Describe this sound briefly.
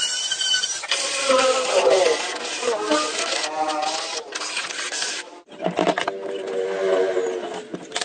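Angle grinder with a sanding disc running against the edge of a wooden ring, its motor whine wavering up and down as the pressure on the wood changes.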